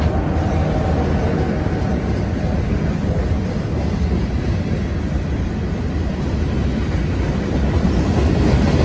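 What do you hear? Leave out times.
Norfolk Southern freight train passing close by: its diesel locomotives drone while a bell rings steadily.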